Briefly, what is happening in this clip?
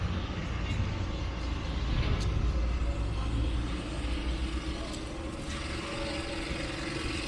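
City street traffic.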